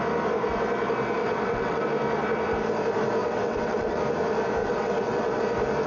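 Metalmaster MML 250x550 bench metal lathe running steadily, its headstock drive giving a constant hum and whine.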